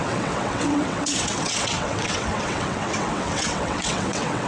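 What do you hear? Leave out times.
Paper and plastic gift wrapping rustling and crinkling in short spells, several times, as a small gift is unwrapped by hand, over a steady faint hiss.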